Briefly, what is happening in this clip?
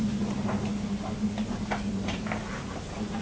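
Papers being handled and turned, a scattering of short rustles and light taps over a steady low hum.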